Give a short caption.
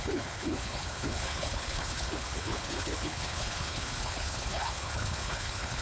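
Steady trickle of water falling over a small spillway into a pond.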